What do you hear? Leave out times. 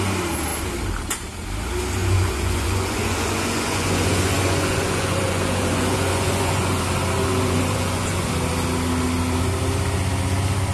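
Heavy goods truck's diesel engine running as it passes, its pitch shifting slowly.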